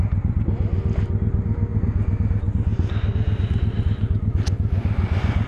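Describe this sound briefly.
Motorcycle engine running at low speed with an even, rapid beat of firing pulses as the bike rolls slowly and turns.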